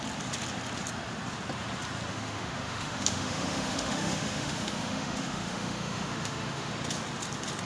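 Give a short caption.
Steady outdoor background noise with a low rumble, and scattered faint crackles of dry leaf litter.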